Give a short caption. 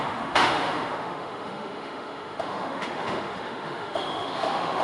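Enerpat double-ram hydraulic metal baler running, with a steady mechanical noise.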